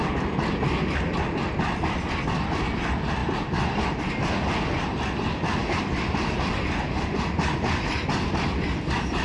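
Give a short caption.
ET22 electric freight locomotive approaching and passing at speed, hauling a long train of open coal wagons loaded with timber.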